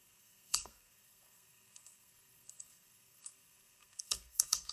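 Computer keyboard keys clicking: one keystroke about a second in, a few faint ticks, then a quick run of keystrokes near the end.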